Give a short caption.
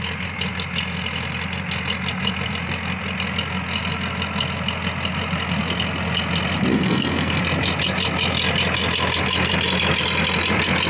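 Powertrac Euro 55 tractor's diesel engine running under load as it pulls a rotary tiller through the soil, a steady drone.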